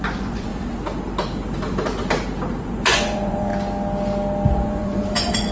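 Light clicks and taps of metal jewellery and bangles being handled, with one sharper clink about two and a half seconds in that rings on briefly.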